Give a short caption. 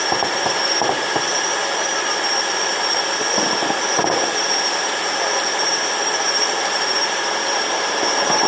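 Distant aerial firework shells bursting as muffled bangs.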